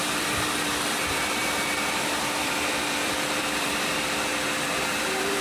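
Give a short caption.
Several robot vacuum cleaners running at once on a hardwood floor.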